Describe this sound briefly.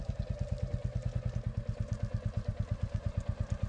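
Royal Enfield single-cylinder motorcycle engine running at low, steady revs, each firing stroke heard as an even pulse.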